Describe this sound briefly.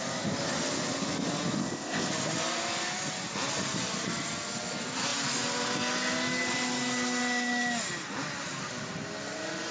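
Several Rotax Max 125 cc two-stroke kart engines racing, their notes rising and falling as they accelerate and slow.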